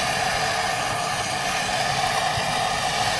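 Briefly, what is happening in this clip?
Handheld gas blowtorch flame hissing steadily as it is held into a pellet stove's burn pot to light the pellets, standing in for the stove's failed igniter.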